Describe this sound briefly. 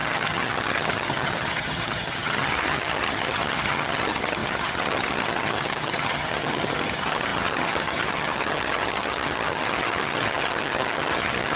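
Steady rain falling on concrete and other hard surfaces, an even hiss with no breaks.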